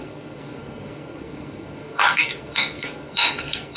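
Kitchenware being handled: five or so sharp knocks and clinks of hard objects against the jug and dishes, coming in a quick run over the last two seconds after a short quiet spell.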